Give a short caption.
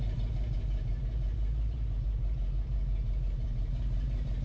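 1939 Dodge tow truck's swapped-in Cadillac V8 engine idling steadily, its even firing pulses running on without a change in speed.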